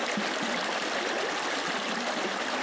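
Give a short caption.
Shallow stream rushing and babbling over and around rocks, a steady even sound of moving water.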